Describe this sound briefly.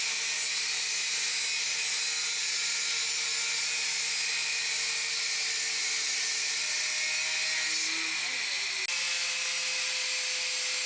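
Handheld angle grinder cutting into metal tubing: the motor runs steadily at high speed over a hissing grind.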